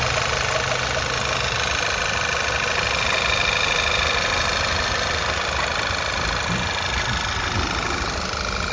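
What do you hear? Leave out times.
Volkswagen 2.0 TSI turbocharged four-cylinder engine idling steadily, heard from the open engine bay.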